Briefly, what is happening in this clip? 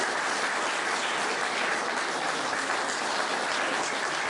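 Audience applauding steadily.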